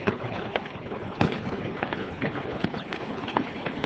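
Fireworks display going off: a string of sharp pops and crackles from bursting shells, the loudest bang about one and a half seconds in.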